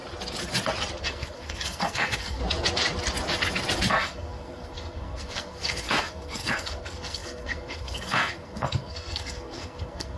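Chef's knife cutting pineapple flesh off the base of pineapple crowns on a wooden cutting board: irregular sharp knocks of the blade hitting the board, about eight of them a second or two apart, with softer cutting sounds between.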